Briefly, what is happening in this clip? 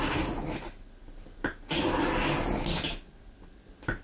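Hand tools scraping and rubbing on wood.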